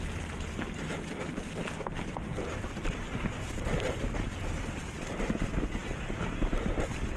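Mountain bike rolling fast down a wet, muddy trail: tyres running through mud and puddles, with the bike's chain and frame rattling over roots and rocks. Wind buffets the camera microphone.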